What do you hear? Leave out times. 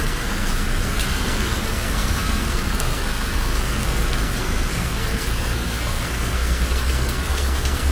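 Heavy rain falling steadily: a dense, even hiss, with a low rumble coming and going underneath.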